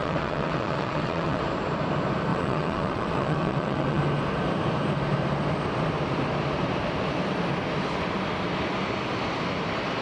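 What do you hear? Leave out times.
Airbus A320-211's CFM56-5A turbofan engines running at taxi idle as the airliner rolls slowly past close by: a steady, loud jet rush with a faint high whine.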